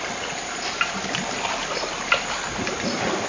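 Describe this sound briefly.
Steady chorus of insects.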